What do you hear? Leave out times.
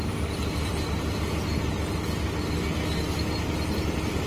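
Dongfeng dump truck's diesel engine running steadily under load while the hydraulic hoist raises the bed and the soil load slides out of the back.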